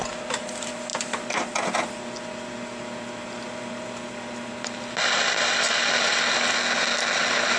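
A few light clicks of test leads being handled, then about five seconds in a steady static hiss with a faint hum comes on suddenly from the Admiral 5RP4 tube set's speaker, which the owner takes for an AM station leaking through although the set is switched to record player.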